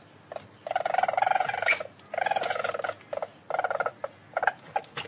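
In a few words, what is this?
weasel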